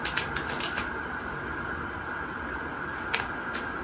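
A deck of tarot cards being shuffled by hand: a fast run of card clicks, about eight a second, that stops about a second in. Two single card clicks come near the end.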